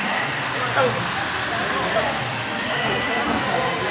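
Indistinct voices talking over a steady background noise.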